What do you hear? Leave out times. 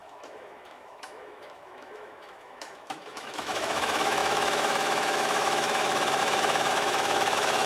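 Multi-needle embroidery machine stitching: a few soft clicks.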